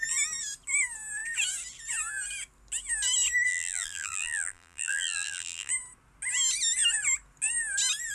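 Several young kittens mewing over and over, their high, wavering calls overlapping almost without a break: hungry kittens competing for food.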